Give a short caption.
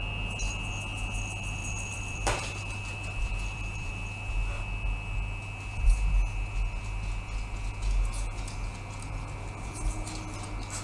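Steady high-pitched electrical whine and low hum from an electric cooktop heating a pot of water.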